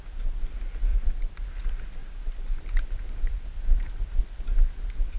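Snowshoe steps crunching through fresh snow in an uneven walking rhythm, over a steady low rumble on the microphone.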